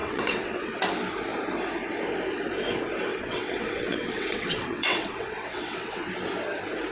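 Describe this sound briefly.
Steel spatula scraping along the steel cold plate of a rolled ice cream pan as it rolls up a frozen sheet of ice cream, giving a few sharp metallic clicks.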